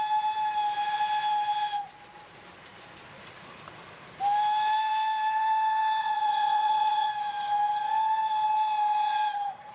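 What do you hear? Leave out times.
Narrow-gauge steam locomotive whistles blowing long steady blasts.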